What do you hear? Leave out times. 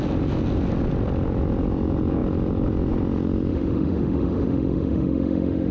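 Honda Wave underbone motorcycle's single-cylinder four-stroke engine running steadily at high revs, heard from the rider's seat.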